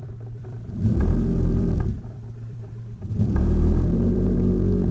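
Motor of a radio-controlled Dumas Donzi Z65 model boat, heard from on board. It speeds up in a short spurt about a second in, drops back, then runs steadily from about three and a half seconds in.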